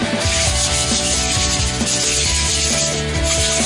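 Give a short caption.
Aerosol brake and parts cleaner hissing onto a bare clutch flywheel in two long sprays, with rubbing as the face is wiped by hand.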